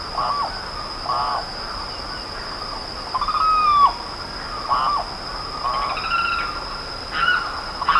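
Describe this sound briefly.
Rural early-morning ambience of birds calling.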